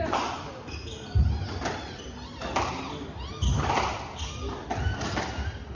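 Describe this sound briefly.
Squash balls striking court walls and floor, sharp knocks scattered irregularly, over steady chatter of spectators' voices in a large hall.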